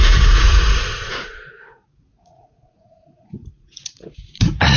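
A man's loud breath out into a close microphone right after downing a shot of alcohol, lasting about a second and a half, then a short cough near the end.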